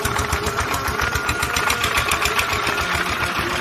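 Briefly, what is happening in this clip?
A small fishing boat's engine running steadily under way, with a rapid, even beat.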